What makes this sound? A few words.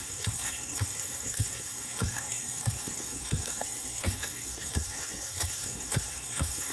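chopping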